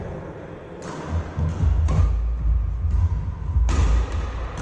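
Badminton rally on a wooden court: rackets striking the shuttlecock with several sharp cracks, roughly a second apart. Heavy thudding of players' feet on the floor sets in from about a second in.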